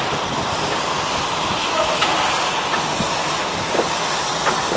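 Small steam tank locomotive moving slowly, giving a steady hiss of steam with a few light clicks.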